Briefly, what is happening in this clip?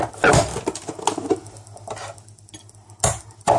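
Sharp plastic clicks and knocks from a hand-pressed vegetable dicer with a wire blade grid, handled while dicing a boiled potato.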